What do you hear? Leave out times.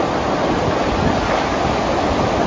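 Ocean surf breaking and washing up a sandy beach in a steady rush.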